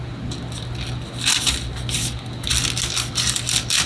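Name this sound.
plastic sheet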